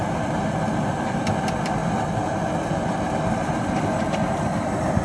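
Steady low rushing roar from the outdoor seafood-boil pot at a rolling boil over its burner, with a couple of faint clicks about one and a half seconds in.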